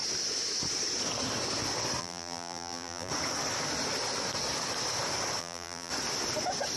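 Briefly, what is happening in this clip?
Steady high-pitched insect chorus over the constant rushing of a small stream.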